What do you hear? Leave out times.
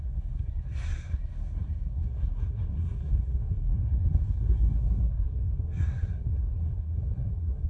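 Steady low rumble of a car driving along a highway, heard from inside the cabin.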